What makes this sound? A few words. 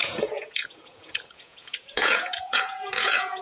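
spoon and plate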